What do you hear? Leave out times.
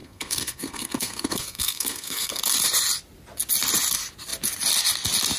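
Cardstock jewelry card rustling and scraping in the hands as a fine gold chain is worked through its slots, with small irregular clicks and ticks.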